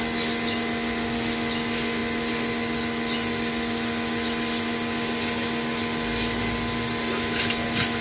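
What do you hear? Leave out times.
Steady mechanical hum made of several held tones.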